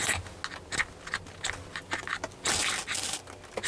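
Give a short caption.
Hands crinkling and tearing curls of dry bark and wood shavings to make fire tinder.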